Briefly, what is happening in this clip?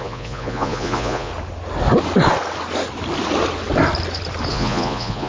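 Outdoor water and wind noise at a riverbank.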